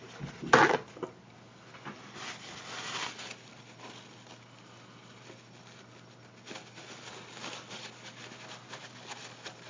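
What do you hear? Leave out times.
Paper towel rustling and rubbing against a dripper atomizer and mod as juice is wiped off, with small handling clicks.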